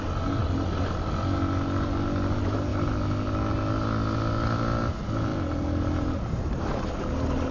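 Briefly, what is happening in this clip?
Kawasaki KLX150's air-cooled single-cylinder four-stroke engine running while the bike is ridden on a gravel road, its pitch rising and falling with the throttle.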